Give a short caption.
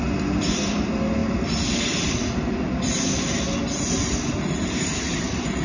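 A pair of Class 320 electric multiple-unit trains running on the track with a steady low rumble.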